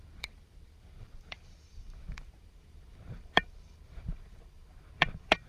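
Sharp clicks and taps from fly-fishing gear being handled while casting from a plastic kayak. They come about once a second, with the loudest about three and a half seconds in and two quick ones near the end, over a low rumble.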